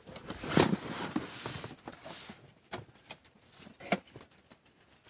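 A few scattered knocks and splashy rustles from a small boat on the water, the loudest about half a second in, with no outboard motor running.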